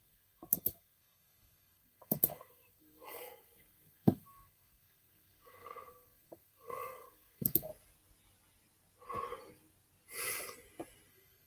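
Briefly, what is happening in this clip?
Sharp clicks from working a computer, about five spread unevenly through the quiet, with faint soft murmuring sounds between them.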